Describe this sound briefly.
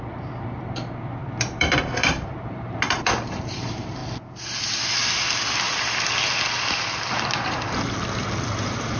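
A plastic bag of frozen gyoza crinkling, a knock.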